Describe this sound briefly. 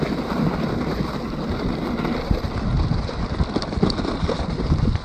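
Wind buffeting the microphone over the rumble of a Scott E-Genius e-mountain bike's plus-size tyres rolling through wet snow and slush, with uneven low bumps and a few light clicks from the bike.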